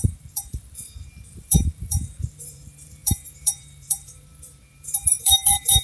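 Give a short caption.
Bell on a grazing cow clinking irregularly.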